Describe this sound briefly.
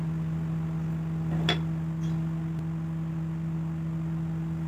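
A steady low hum.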